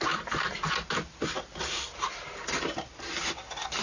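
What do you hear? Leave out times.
Hand-turned wooden knobs being screwed onto bolts through a plywood fence: a string of rubbing, scraping and small wooden clicks and taps.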